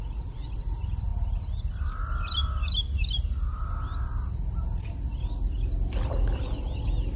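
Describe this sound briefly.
Birds calling around open water.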